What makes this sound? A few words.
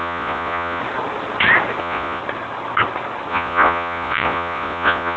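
football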